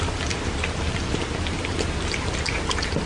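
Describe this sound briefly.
Several cats chewing and licking wet canned cat food: faint, irregular small wet clicks throughout.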